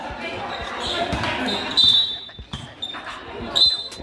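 Basketball dribbled on a concrete court floor, a series of bounces under spectator chatter, with a couple of brief high squeaks.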